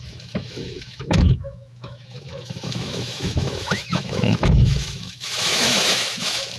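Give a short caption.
Handling noises inside a car: two dull thumps.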